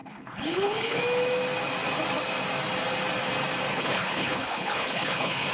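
A WAP wet-and-dry drum vacuum cleaner switched on about half a second in: its motor whine rises quickly and settles into a steady, loud run with rushing air.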